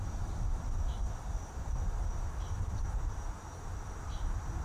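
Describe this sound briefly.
Steady high insect drone.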